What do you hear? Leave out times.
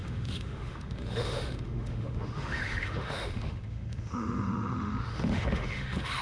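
Hobie Outback pedal kayak under way: water moving along the hull and irregular knocks and creaks from the pedal drive and gear on board, over a steady low hum. Several short sliding squeaks come and go.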